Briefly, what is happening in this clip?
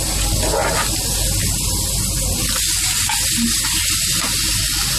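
Onions and chicken sizzling in a nonstick frying pan while a plastic spoon stirs them, with short scrapes and taps of the spoon against the pan.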